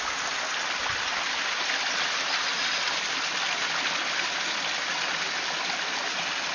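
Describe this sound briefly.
Sycamore Canyon Falls' thin stream of water running and trickling over rock ledges into a pool, a steady hiss of water.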